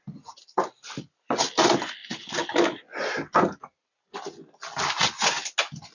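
Irregular crunches, cracks and scrapes of debris and wood being disturbed on the floor of a derelict building, in short bursts with brief pauses between them.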